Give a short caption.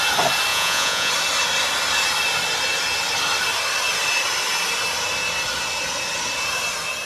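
DeWalt cordless handheld leaf blower running steadily, a rushing of air with a steady high whine, as it is swept over a concrete pad.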